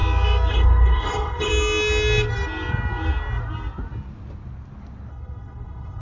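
Many car horns honking at once in long, overlapping blasts at several different pitches, celebratory honking from a line of cars; the honking dies away about three and a half seconds in.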